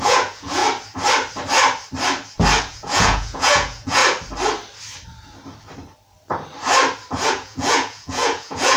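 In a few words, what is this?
file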